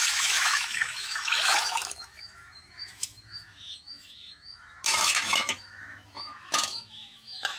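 Water poured from an aluminium pot into an aluminium idli steamer, splashing for about two seconds. About four and a half seconds in, the metal idli plate clatters into the steamer, followed by a couple of lighter clinks, while a small bird chirps repeatedly.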